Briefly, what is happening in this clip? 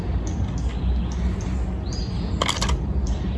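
Pileated woodpecker pecking and chipping into a wooden landscape timber to reach an ant nest: scattered sharp taps.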